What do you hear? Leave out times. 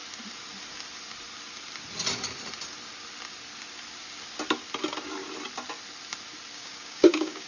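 Chopped onion and green pepper sizzling steadily in a skillet, while a metal spoon scrapes baked beans out of a can and stirs them in a bowl. Several sharp scrapes and clinks of the spoon stand out.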